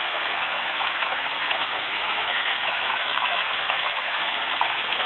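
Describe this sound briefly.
Shallow creek running over a rocky bed, a steady babble of water over stones.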